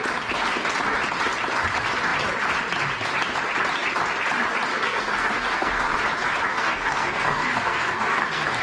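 Audience applauding, a dense, steady clapping that keeps up at an even level.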